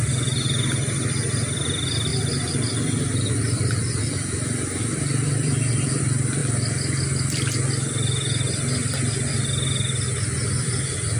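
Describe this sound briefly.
Outdoor ambience: a steady low rumble.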